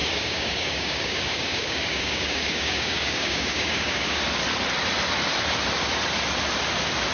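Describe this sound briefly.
Stream water rushing and splashing down small cascades over rock slabs: a steady, even rush.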